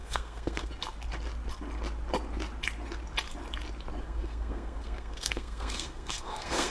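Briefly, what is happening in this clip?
Close-miked biting and chewing of a bread loaf filled with purple sweet potato and molten chocolate, with many small irregular mouth clicks. A steady low hum runs underneath.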